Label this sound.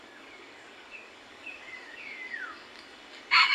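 rooster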